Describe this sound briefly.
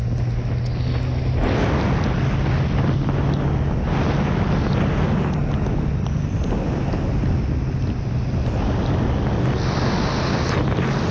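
Motorcycle engine under way.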